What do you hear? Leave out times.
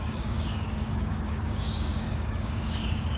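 Steady, high-pitched insect chorus of crickets holding one pitch over a low rumble.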